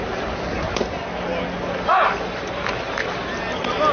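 Ballpark crowd background. About a second in, a pitched baseball lands with one sharp pop. About a second later a single voice gives a short loud shout, the loudest sound, and a few faint clicks follow; the pitch counts as a strike.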